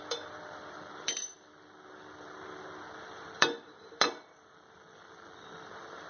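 Sharp metallic clinks on an aluminium pot, four in all, the two loudest close together about three and a half and four seconds in, over a steady low hiss.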